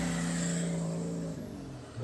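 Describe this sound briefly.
Off-road truck engines revving and easing off over and over, their pitch climbing and dropping.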